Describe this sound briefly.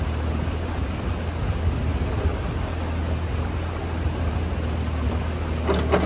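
Bobcat E35 mini excavator's diesel engine running at a steady hum while its arm and bucket work, over water rushing through a breached beaver dam.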